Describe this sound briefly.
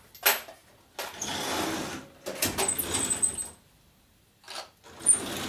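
A metal tool-cabinet drawer being opened and rummaged through.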